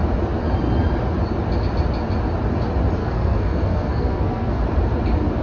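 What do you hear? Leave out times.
Electric commuter train heard from inside, behind the driver's cab, rolling slowly along a station platform to its stop: a steady low rumble of wheels and running gear with a few faint clicks.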